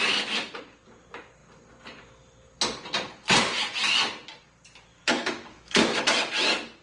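Cordless drill/driver spinning out headlight mounting bolts in short bursts of up to a second each, about five runs with short pauses between.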